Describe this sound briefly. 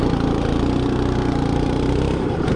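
Go-kart engine heard onboard, its note falling and rising as the revs change through the corners.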